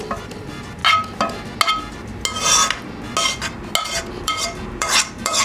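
Metal spoon scraping and clinking against a frying pan as the filling is scraped out into a bowl. The clinks begin about half a second in and come irregularly, about a dozen, some with a short scrape.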